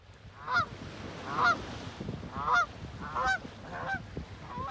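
Canada geese honking: about six honks, roughly one a second.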